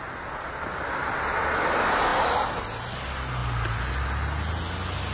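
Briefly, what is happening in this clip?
Volvo XC60 emergency doctor's car passing close by.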